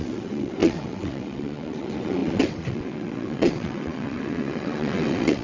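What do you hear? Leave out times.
Empty flat container wagons of a freight train rolling past at steady speed: a continuous rumble.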